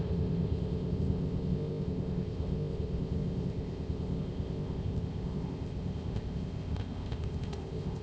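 Airliner cabin noise during the landing roll: a steady rumble from the engines and the wheels on the runway as the plane slows with its spoilers up, with a steady hum running through it.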